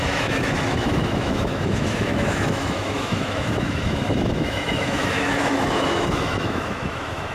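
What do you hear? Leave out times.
A three-unit DB Class 628 diesel railcar train passing through at speed without stopping.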